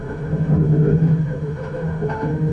Netzow, Templin, Deutschland - iron furnace at work (contact)
(Sony PCM D50, DIY stereo contact mics)
Templin, Germany, 17 December 2016